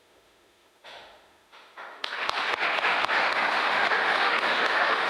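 Audience applauding, starting about one and a half seconds in after a near-quiet moment and then going on loudly.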